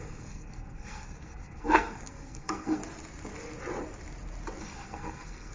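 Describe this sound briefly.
Metal spatula stirring grated coconut and sugar in a non-stick pan as it dry-roasts on low flame. A soft continuous scraping and shuffling, with a few sharper scrapes or taps against the pan.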